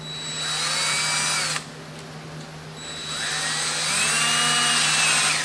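Cordless drill/driver driving a screw down through PVC pipe into a wooden frame on a low clutch setting: two runs of the motor, each rising in pitch and then slowing, ending in a brief loud clatter.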